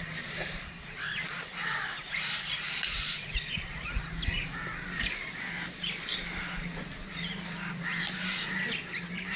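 Crows cawing and other birds calling, over a faint steady low hum. About three seconds in there is a single sharp snap, hoof nippers cutting into a cow's hoof horn, with a couple of smaller clicks around it.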